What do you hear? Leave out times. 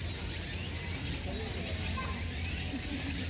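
Steady high-pitched drone of insects, with faint distant chatter of people.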